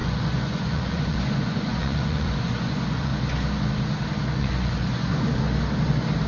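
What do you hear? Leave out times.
Engine of heavy work equipment idling steadily.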